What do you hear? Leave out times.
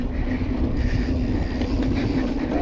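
Wind buffeting the microphone of a camera mounted on a moving mountain bike, over the rolling noise and small rattles of the bike on a rough dirt trail.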